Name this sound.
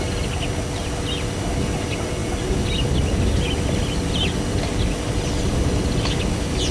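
bird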